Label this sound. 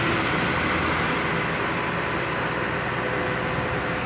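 concrete mixer truck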